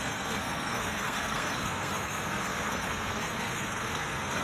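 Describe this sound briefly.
Heavy rain mixed with hail pouring down steadily in a thunderstorm, a dense, even hiss with no let-up.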